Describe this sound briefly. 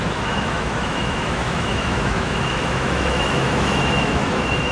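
Steady outdoor background noise, a low rumble with hiss, with a faint high-pitched tone pulsing on and off through it.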